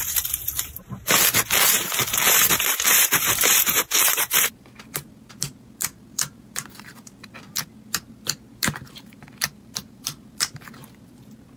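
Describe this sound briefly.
Hands squeezing and poking slime in a tub.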